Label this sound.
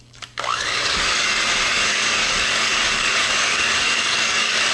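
hand mixer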